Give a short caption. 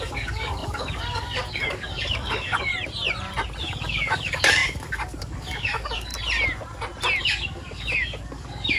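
A flock of chickens clucking and chirping nonstop, many short falling calls overlapping, with a few sharp clicks.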